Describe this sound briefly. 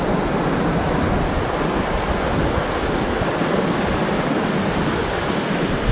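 Small mountain-stream cascade rushing steadily over rocks.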